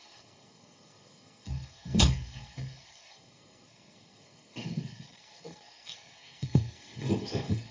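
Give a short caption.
Scattered faint clicks and knocks and a few brief muffled bumps over an online meeting's open microphones.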